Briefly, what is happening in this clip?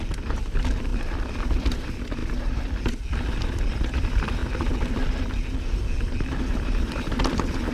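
Santa Cruz Bronson mountain bike ridden down a dirt singletrack: tyres rolling over dirt and rocks under a steady low rumble of ride and wind noise, with many small clicks and rattles from the bike.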